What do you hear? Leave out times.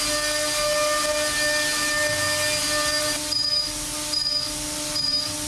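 Kennametal HARVI III six-flute solid-carbide end mill milling 1018 steel on a CNC machining centre at 15,000 rpm and a 1,000 in/min feed: a steady whine of several tones over a hiss.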